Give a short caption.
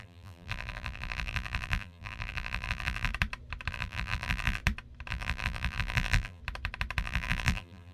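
Typing on a Hello Ganss HS75T mechanical keyboard with Silver Linear switches and DS PBT Cherry Awaken keycaps: a fast, steady run of keystrokes.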